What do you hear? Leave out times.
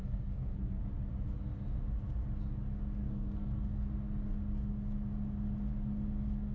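Renault Clio Symbol's engine and road noise heard from inside the cabin while driving, a steady hum.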